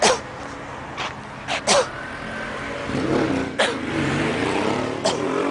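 City street traffic with a car engine running up and then down in pitch, broken by about six short, sharp vocal outbursts from a man in distress.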